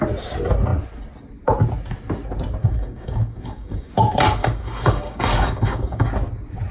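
The plastic drum of a Frankford Arsenal rotary tumbler is handled and its sealed lid is fitted and screwed on. Scattered clicks, knocks and plastic rubbing are heard, the loudest a few clicks about four seconds in.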